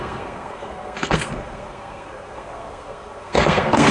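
Aerial fireworks: a short cluster of cracks about a second in, then two louder volleys of bangs and crackling near the end, each trailing off in echo.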